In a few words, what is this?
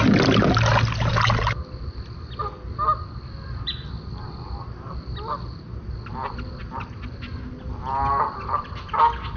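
goose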